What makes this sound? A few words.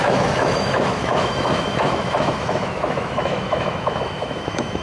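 train wheels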